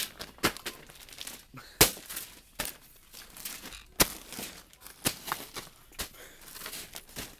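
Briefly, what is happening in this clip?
Plastic-wrapped pillows and bedding being knocked off store shelves onto the floor: a string of sharp knocks and thuds with crinkling plastic packaging between them.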